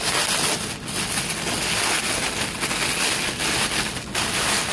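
Tissue paper crinkling and rustling as hands rummage through a cardboard box, louder about half a second in and again around the middle.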